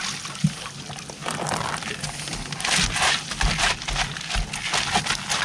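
Scattered knocks and rustling as a landing net holding a walleye is lifted over the side and into an aluminium fishing boat.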